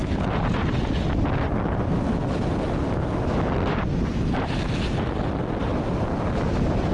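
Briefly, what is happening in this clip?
Heavy wind buffeting an action camera's microphone while riding a snowboard down a groomed slope. Over it, the board's edge scrapes over the snow in waves that swell and fade.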